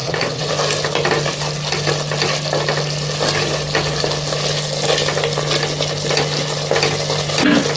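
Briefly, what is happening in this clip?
Tomato masala sizzling in oil in a pressure cooker while a wooden spatula stirs and scrapes it; it is being sautéed until its raw smell is gone.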